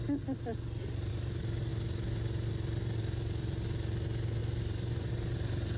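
Quad bike (ATV) engine idling steadily.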